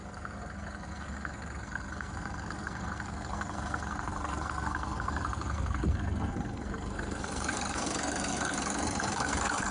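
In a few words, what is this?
diesel engine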